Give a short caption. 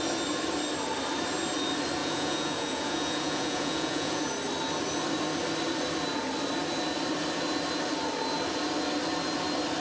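Solar Saturn 750 kW liquid-fuelled gas turbine generator running unloaded just after an engine rebuild: a loud, steady rush with a high turbine whine that slowly rises in pitch.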